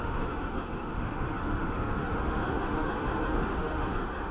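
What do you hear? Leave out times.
Honda XRE300's single-cylinder engine running steadily while the motorcycle is ridden at road speed, with a constant rush of wind over the helmet-mounted microphone.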